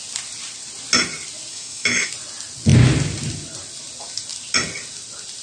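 A metal fork clinking and scraping in a skillet of fried rice: a few separate clicks, with one louder dull thump about halfway.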